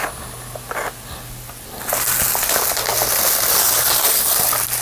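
A couple of light plastic clicks as a boxed model in a clear case is handled, then about three seconds of plastic packaging crinkling and crackling as the next diecast car is unwrapped.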